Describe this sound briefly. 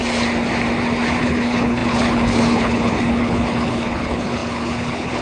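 Jet ski engine running steadily at speed as it tows, over rushing water from its wake and wind buffeting the microphone.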